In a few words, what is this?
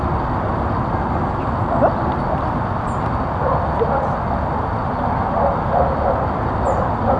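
outdoor ambience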